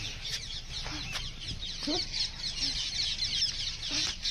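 Dense, continuous chirping and chatter of many small birds, with a few short low clucks from chickens among it.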